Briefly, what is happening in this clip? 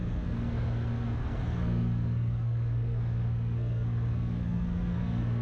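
Cessna 310's twin piston engines and propellers droning steadily on final approach, heard from inside the cockpit. The low hum holds an even pitch throughout, with a light rush of air noise over it.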